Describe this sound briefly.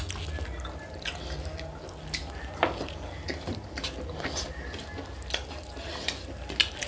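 Close-up eating sounds of people eating fried rice and chicken curry with their hands: wet chewing, lip smacks and the squish of rice being mixed by fingers, as many small irregular clicks.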